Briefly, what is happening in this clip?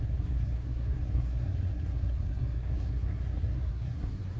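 Boat's engine idling with a steady low rumble.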